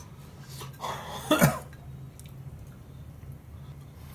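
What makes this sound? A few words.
person eating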